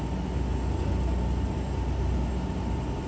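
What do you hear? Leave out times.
Steady rushing noise of wind and water on a moving tour boat.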